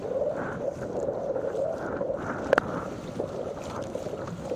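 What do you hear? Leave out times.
Sea water rushing and splashing along a surfski's hull as it is paddled, with wind on the microphone. A handful of sharp clicks stand out over the steady rush.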